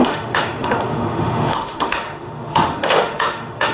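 Air hockey puck striking the mallets and the table's rails: about eight sharp, irregular knocks, some with a short ring after them.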